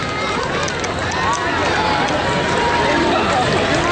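A large outdoor crowd chattering, with many voices overlapping and no single clear talker.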